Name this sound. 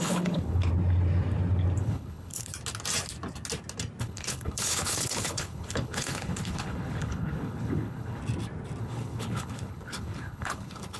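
cake packaging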